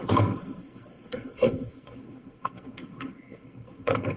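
A few scattered computer keyboard keystrokes clicking, the sharpest about a third of a second in and a quick cluster of three or four near the end.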